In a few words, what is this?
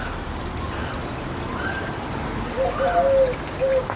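water trickle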